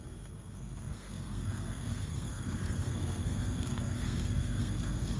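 Low, steady outdoor background noise that slowly grows louder, with faint distant voices.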